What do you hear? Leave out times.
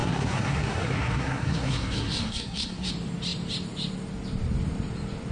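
A small bird chirping.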